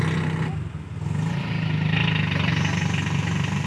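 Engine of a vehicle driving along a flooded street, running in a steady drone, with a hiss of wheels through water on the road that dips briefly about a second in.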